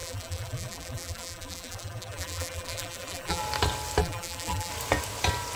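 Chopped onions and garlic sizzling in oil in a pot. From about three and a half seconds in, a wooden spoon stirs them, knocking against the pot several times with short ringing clinks.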